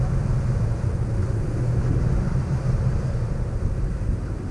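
2021 Toyota Tacoma TRD Off-Road's engine running steadily and low-pitched as the truck crawls slowly up a rutted dirt hill.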